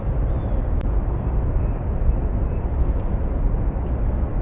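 Steady low outdoor rumble with no speech, and one faint click about a second in.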